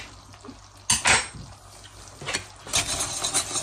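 Two sharp clinks of kitchen utensils a little over half a second in. From about two and a half seconds in, a wire balloon whisk starts clicking rapidly against the inside of an enamelled cast-iron pot as cream cheese is whisked into a cream sauce.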